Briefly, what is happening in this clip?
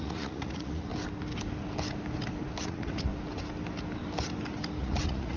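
Tarot cards being handled one at a time: a run of light card clicks and slides at an uneven pace as each card is flipped and laid down. A steady low hum runs underneath.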